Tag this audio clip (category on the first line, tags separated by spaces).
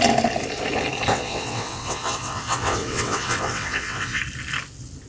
Sound effects > Objects / House appliances
coffee foley mug Phone-recording pour